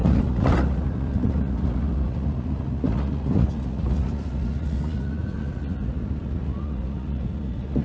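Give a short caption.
Car cabin noise while driving: a steady low rumble of engine and tyres, with a few brief knocks.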